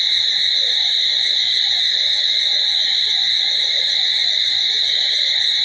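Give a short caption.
Steady high-pitched chorus of insects, a continuous drone that holds unchanged without a break.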